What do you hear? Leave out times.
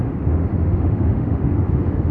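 Steady low rumble of distant city traffic, with no distinct events standing out.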